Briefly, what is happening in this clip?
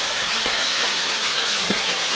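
Fast-flowing river running over rocks just below: a steady rush of whitewater.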